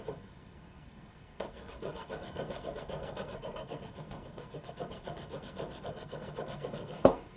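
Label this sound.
file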